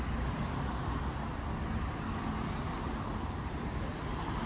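Steady low rumble of vehicle engines and street traffic, even in level throughout.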